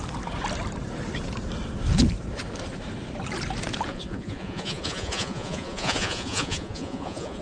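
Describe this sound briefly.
Water sloshing and splashing around the legs of someone wading with a crab dip net.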